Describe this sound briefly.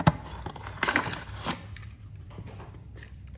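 Small cardboard toy-car box being opened.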